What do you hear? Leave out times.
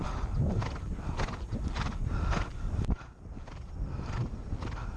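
A horse's hoofbeats drumming on turf at speed, with wind rushing over the helmet-camera microphone.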